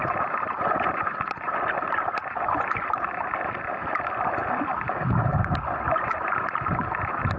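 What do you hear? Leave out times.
Underwater noise picked up by a camera submerged while snorkeling over a reef.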